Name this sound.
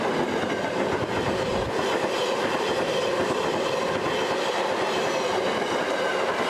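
freight train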